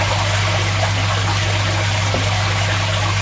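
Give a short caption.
A steady low hum under a faint, even trickling hiss.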